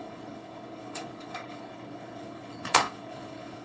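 A hard drive being slid into the metal drive bay of a steel PC tower case: two faint clicks just after a second in, then one sharp metallic click near three seconds as the drive knocks against the bay.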